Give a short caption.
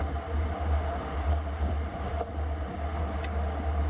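Wind buffeting a bike-mounted camera's microphone at road-cycling speed.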